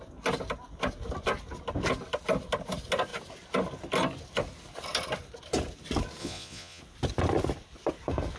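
Irregular clicks and knocks of a hand tool working loose the diesel fuel filter's support bracket on a Dacia Logan 1.5 dCi. Two louder knocks come about halfway through and near the end.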